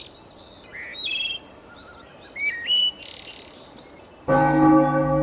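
Songbirds chirping in short, repeated phrases; about three-quarters of the way in, a church bell strikes once and keeps ringing.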